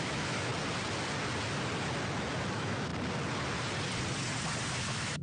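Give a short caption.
Loud, steady rushing roar of a skyscraper collapse with its billowing dust cloud, with no separate bangs.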